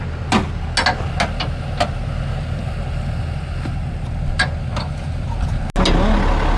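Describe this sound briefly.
Pickup truck engine idling steadily, with scattered knocks and clicks over it.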